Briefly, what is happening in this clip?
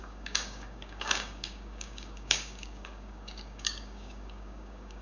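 Hands handling hard plastic Kinder Joy egg shells and a toy capsule: scattered sharp clicks and crackles.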